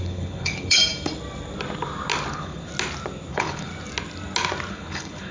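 Chopsticks and a spoon stirring and tossing a plate of chicken noodles, with a soft scraping stir and a scattering of sharp clicks and taps as the utensils knock against the ceramic plate, the loudest about half a second in.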